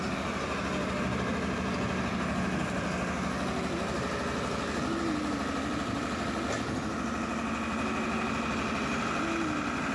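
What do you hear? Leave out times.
Caterpillar excavator's diesel engine running steadily at an even speed, with one sharp click late on.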